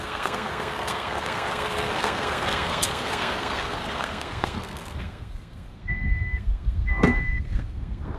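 A Kia SUV rolling slowly over gravel, a steady tyre-noise haze with a faint steady hum. Then two short high beeps about a second apart, a sharp click at the second as the power tailgate latch releases, and near the end the tailgate motor starting to whine.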